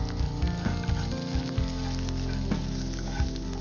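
Hot oil sizzling in a pan of tadka (tempering: mustard seeds, curry leaves, chopped garlic and ginger, a pinch of turmeric) as a silicone spatula stirs it, with a few light knocks of the spatula against the pan.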